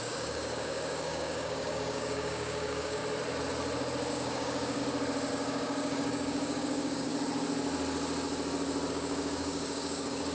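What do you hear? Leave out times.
An engine running steadily, its low hum stepping in pitch now and then, over a constant high hiss.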